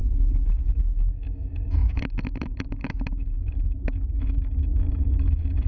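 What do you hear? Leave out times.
Wind noise on the microphone of a camera mounted on a moving bicycle, a steady low rumble.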